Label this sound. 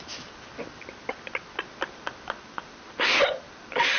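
dog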